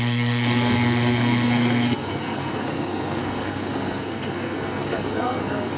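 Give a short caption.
Cabin noise of a turboprop airliner heard from a seat beside the propeller: a loud, steady low propeller drone with a hum an octave above it while the aircraft rolls down the runway.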